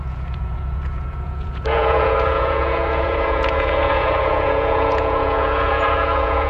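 Train horn sounding one long held blast, starting about one and a half seconds in and lasting nearly six seconds, over a steady low rumble of a running train.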